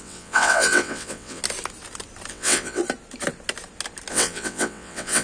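Stainless grinding bowl and clear plastic lid being set in place on a Hamilton Beach electric coffee grinder: a run of irregular clicks, taps and light rattles.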